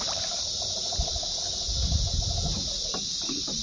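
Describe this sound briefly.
A steady, high-pitched insect chorus with a few faint knocks.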